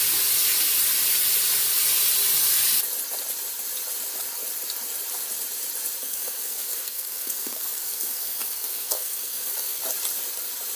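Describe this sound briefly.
Bathroom sink tap running, a steady rush of water.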